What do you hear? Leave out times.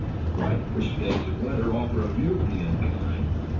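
Inside a Lookout Mountain Incline Railway car as it runs down the track: the car's steady low running rumble, with people's voices talking over it.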